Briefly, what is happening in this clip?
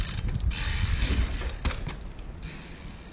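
Street-trials bike being ridden and hopped on a stone wall: mechanical clicking and rattling from its drivetrain and freewheel, over a low rumble.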